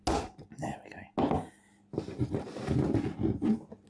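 Two sharp clicks about a second apart as the plastic odometer number-wheel assembly of a Jaeger mechanical speedometer is snapped back into its frame, followed by handling noise.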